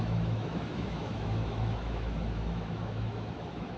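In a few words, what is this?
machine hum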